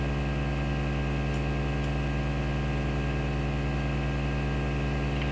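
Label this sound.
hum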